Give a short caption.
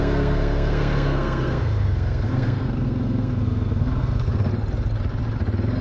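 Can-Am Outlander ATV engine running under load, its pitch rising and falling several times as the throttle is worked on and off.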